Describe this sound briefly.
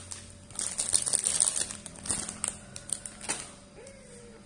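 Clear plastic packaging crinkling as it is handled with gloved hands.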